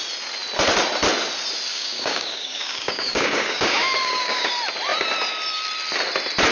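Fireworks and firecrackers going off: sharp bangs at irregular intervals over continuous crackling, with several whistles, most falling slowly in pitch.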